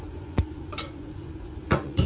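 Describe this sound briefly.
Cookware clattering.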